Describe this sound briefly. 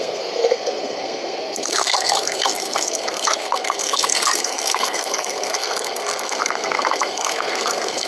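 Water poured into a camping pot packed with fresh oregano sprigs, splashing and trickling over the leaves to make oregano tea.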